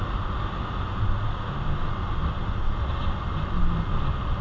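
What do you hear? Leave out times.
Honda Navi's small single-cylinder engine running at road speed, its pitch rising and falling with the throttle, over steady wind and road noise.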